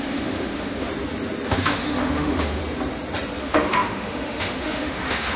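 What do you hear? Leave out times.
Small spiral toilet-paper core making machine running steadily with a constant high whine, as the belt winds kraft paper strips onto the mandrel.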